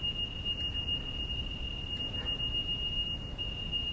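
Leica Rod Eye 160 laser-level detector giving a high-pitched rapid beeping. The fast beeps signal that the detector sits above the rotating laser's beam, so the staff must be lowered toward on-grade.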